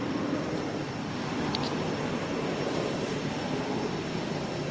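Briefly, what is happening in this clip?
Low, steady engine rumble.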